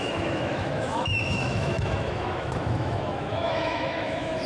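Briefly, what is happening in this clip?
Indoor volleyball being played on a hardwood court: the ball is struck and hits the floor with sharp smacks, and sneakers give short squeaks on the wood, with players' voices in the background.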